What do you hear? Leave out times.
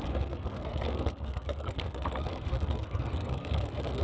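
Loud, steady rumble of wind buffeting a moving camera's microphone, with occasional crunches from the gravel track.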